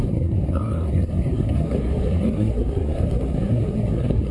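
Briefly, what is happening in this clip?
Steady rushing wind on the microphone of a camera mounted on a hang glider in flight, with faint short beeps here and there from a flight variometer.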